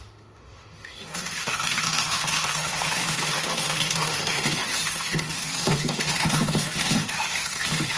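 Tap water running and splashing into a steel bowl of raw chicken pieces in a stainless steel sink as hands rinse the meat; the flow comes on about a second in.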